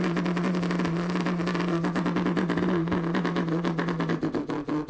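Two Hudora kick scooters rolling along a carpeted corridor: a steady, even-pitched hum with a fast, continuous rattle of the wheels and decks.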